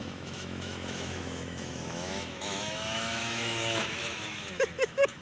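Yamaha V80's small two-stroke single-cylinder engine running as the step-through rides past. Its pitch rises from about two seconds in and drops away about a second and a half later. Near the end, a quick run of short, loud, pitched chirps cuts in.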